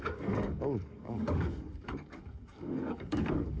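A few sharp knocks and clunks from parts and panels being handled inside an old pickup truck's cab, with indistinct talk in between.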